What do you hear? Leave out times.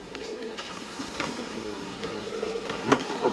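Kobelco EC220E excavator's diesel engine running at a steady pitch while it works, with a series of sharp knocks and clanks.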